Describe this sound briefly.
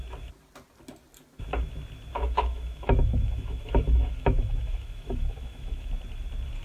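Plastic LEGO bricks being handled and snapped together by hand, making a run of small irregular clicks and snaps with low knocks against the tabletop.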